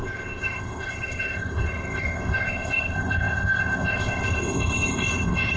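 Railroad grade-crossing warning bell ringing over and over in a steady high tone while the crossing gates rise after the train has cleared, cutting off suddenly near the end. A low rumble runs underneath.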